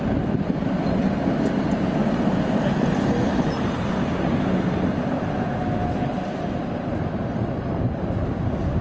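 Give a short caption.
A two-car tram set rolling past close by on street rails.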